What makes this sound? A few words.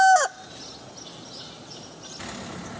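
rooster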